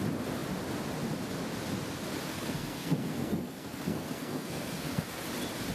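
Severe thunderstorm: heavy rain pouring down, with a steady low rumble under it.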